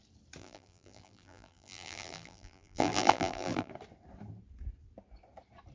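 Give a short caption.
Plastic basins and metal plates and bowls clattering and knocking as they are handled and stacked.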